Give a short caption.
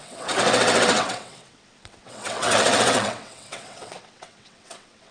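Brother XR3140 computerized sewing machine stitching in five short runs, stopping and restarting between them as the piping is fed along the neckline, the last run being the longest.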